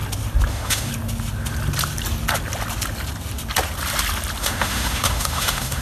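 Friesian horse pawing and stepping in a shallow puddle on a sand arena: scattered splashes and hoof knocks, a few of them sharp, over a faint low hum.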